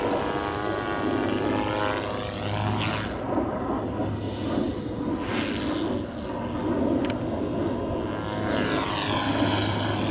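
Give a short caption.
Gaui X3 electric RC helicopter in flight: a steady motor whine with the rotor blades whooshing, swelling and fading as it manoeuvres overhead.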